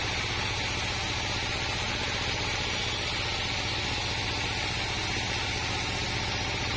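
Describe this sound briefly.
Diesel-driven band sawmill running steadily while planks of wadang timber are ripped along the blade: an even engine and saw noise throughout.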